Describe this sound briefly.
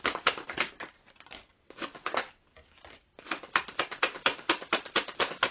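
A deck of tarot cards being shuffled by hand.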